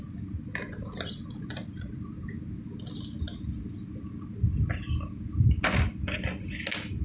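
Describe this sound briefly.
Strawberries being washed by hand in a bowl of water: light splashing and small knocks of fruit and fingers against the bowl.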